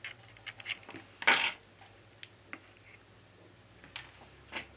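Small clicks and taps of metal repair tools on an opened iPhone 11's internals, with a louder brief scrape about a second in, as the metal bracket over the battery connector is taken off.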